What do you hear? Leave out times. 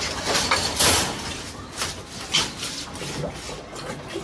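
Water poured and sloshing as pigeon drinkers are filled from a bucket, with scattered knocks and clatter of plastic drinkers being handled.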